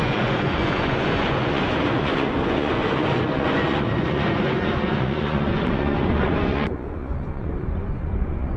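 Jet airliner's engines running loud as the plane passes close by. About seven seconds in the sound cuts off abruptly to a quieter low rumble.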